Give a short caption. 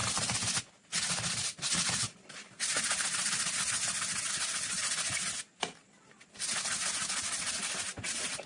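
Sandpaper rasping back and forth by hand along a wooden rifle stock, in quick strokes that run in long stretches with a few short pauses. The sanding is stripping the old dark finish down to bare wood.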